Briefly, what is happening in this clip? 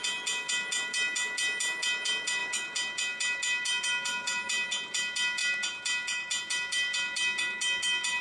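Railroad crossing bell ringing rapidly and steadily as the crossing signals are activated for an approaching train.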